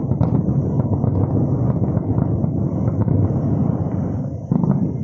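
Aerial fireworks bursting in a rapid volley: overlapping bangs and crackles over a continuous rumble, starting abruptly, with a louder bang near the end.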